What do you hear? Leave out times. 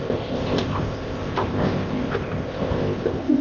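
Rotary dairy cup filling and sealing machine running: a dense clatter of clicks and knocks from its mechanism over a steady machine hum.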